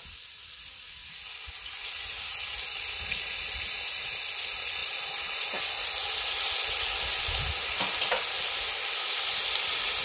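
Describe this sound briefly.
Minced meat sizzling and frying in a hot cast iron camp oven over a wood fire.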